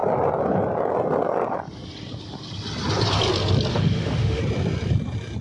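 Road noise from a moving vehicle: wind buffeting the microphone over a low engine rumble. The loud rushing drops off about one and a half seconds in, leaving an uneven rumble with some hiss.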